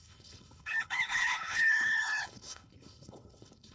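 A rooster crowing once, loud and close: a few short wavering notes, then one long held note.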